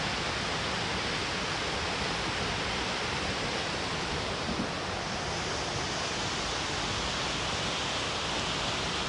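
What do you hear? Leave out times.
Waterfall cascading over rock ledges: a steady rush of falling water.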